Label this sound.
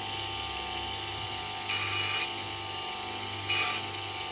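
bench grinder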